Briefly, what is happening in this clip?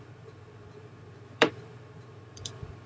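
A few separate clicks, like mouse clicks.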